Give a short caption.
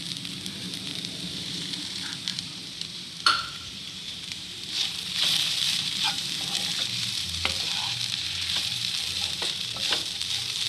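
Chopped okra sizzling as it fries in a pan and is stirred with a wooden spatula, with scattered scrapes and taps of the spatula.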